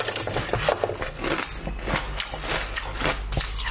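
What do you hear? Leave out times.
Close-miked eating sounds: biting and chewing a clear, seed-filled sweet, with a dense, uneven run of small wet crackles and crunches, over a steady low hum.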